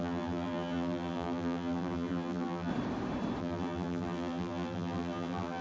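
Steady, unbroken hum of an electric multiple-unit train standing at the platform, its onboard equipment running while the train waits.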